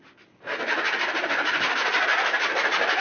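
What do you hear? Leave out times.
A woodworking hand tool dressing the sawn edge of a plywood shelf board.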